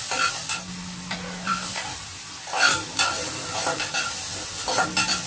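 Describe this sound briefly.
Chopped tomatoes, onions and garlic sizzling as they are sautéed in a hot stainless-steel pot. The sizzle starts just after the vegetables go in and is dotted with frequent clicks and scrapes of the stirring utensil against the pot.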